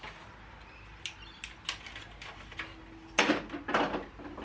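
Retaining clips being pushed out of a black plastic Toyota Coaster dashboard trim panel: a series of sharp plastic clicks and knocks as the clips pop free and the panel is handled, loudest about three and a half seconds in.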